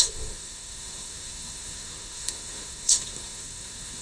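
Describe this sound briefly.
A few short, sharp clicks of metal tweezers handling a laptop's screen cable and connector.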